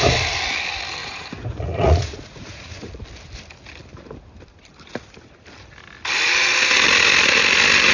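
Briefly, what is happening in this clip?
Small electric chainsaw cutting branches in separate runs.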